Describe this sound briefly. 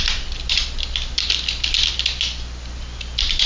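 Computer keyboard typing in several short bursts of keystrokes with pauses between, faint, over a low steady hum.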